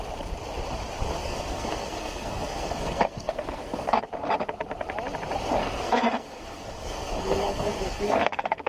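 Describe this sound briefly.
Water rushing and splashing along a sailboat's hull under way, mixed with gusty wind noise on the microphone. Indistinct crew voices come through at times.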